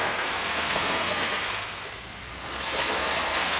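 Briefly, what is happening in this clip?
Surf washing up a sandy beach: a rush of water that swells and falls back several times.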